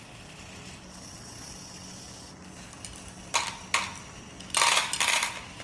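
EZ-Robot JD Humanoid's arm servo motors whirring in short bursts, starting about three and a half seconds in, as the arm moves a scoop of Skittles over to the cup.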